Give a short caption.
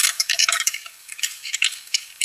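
Flat-blade screwdrivers clicking and scraping against a plastic headlight housing and lens as its clips are pried open. The sound is a faint, irregular scatter of short, light clicks.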